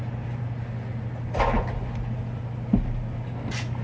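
Small handling noises of a metal butane lighter and a small screwdriver on a tabletop: a short scrape about one and a half seconds in, a knock at about three seconds and a brief rustle near the end, over a steady low hum.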